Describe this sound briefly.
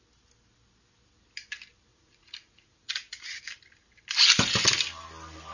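Light plastic clicks as a Beyblade spinning top is readied on its launcher.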